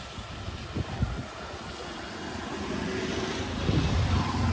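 Street traffic: a motor vehicle engine running close by, with a low rumble that swells louder near the end over a steady hiss, and a couple of light knocks about a second in.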